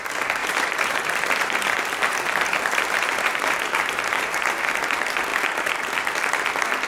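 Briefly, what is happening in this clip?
Audience applause, many hands clapping.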